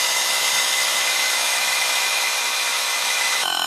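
Cordless hammer drill running steadily as its masonry bit bores into a concrete block, with a steady high whine over the grinding. The sound changes abruptly near the end.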